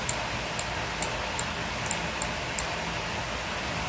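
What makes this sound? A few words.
computer mouse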